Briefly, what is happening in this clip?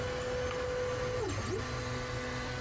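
Stepper motors of a Longer Ray5 10W laser engraver whining as the head runs the framing outline around a tile. There are four moves, one per side of the rectangle; each rises in pitch as it starts, holds steady and drops as it stops.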